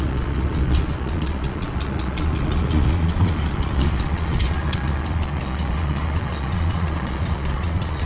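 Diesel locomotive running with a steady low rumble on the rails, with two sharp metallic clicks and a brief high-pitched squeal about five seconds in.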